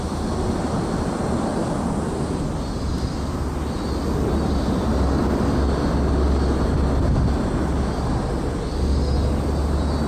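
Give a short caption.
Outdoor ambience.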